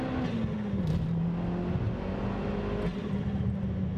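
Turbocharged 1.4-litre four-cylinder of a big-turbo Chevy Sonic heard from the cabin, pulling under throttle. Its steady drone falls in pitch about a second in, edges up again around three seconds, and dips once more near the end. Two short hisses come about one and three seconds in.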